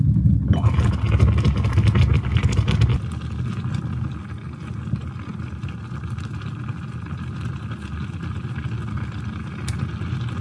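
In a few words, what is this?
boiling stew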